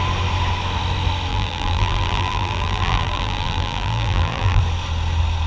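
Motorcycle engine running steadily at cruising speed, mixed with a constant rush of wind noise over the microphone from the strong wind.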